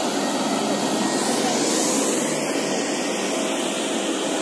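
Busy city street ambience: a steady wash of traffic noise that swells briefly about two seconds in.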